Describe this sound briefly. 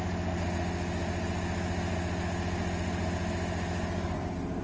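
Pontiac Sunfire's 2.2 L Ecotec four-cylinder engine idling steadily.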